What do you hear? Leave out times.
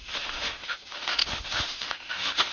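Young Siberian husky panting and making short talking noises while moving about, with steps crunching on gravel.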